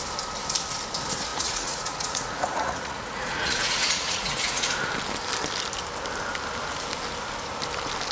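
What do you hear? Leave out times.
Steady background hiss with light scratching and small ticks as a marker is drawn around a plastic template on a plastic console panel.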